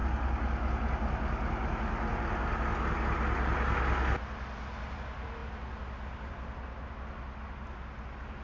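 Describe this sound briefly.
Pakistan Railways ZCU-30 diesel-electric locomotive idling at a standstill: a steady low rumble with a fast, even pulse and a hiss above it. It grows gradually louder.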